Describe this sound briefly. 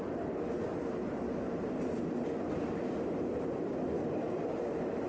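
Metro train car running through a tunnel at speed, heard from inside the carriage: a loud, steady rumble of wheels on rails and tunnel noise.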